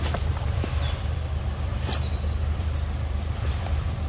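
A steady chorus of insects, a high constant buzzing from the surrounding forest, over a steady low rumble. There are a couple of faint clicks, one near the start and one about two seconds in.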